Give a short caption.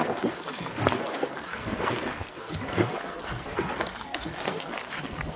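Kayak paddle strokes in calm water: blades dipping and splashing over and over.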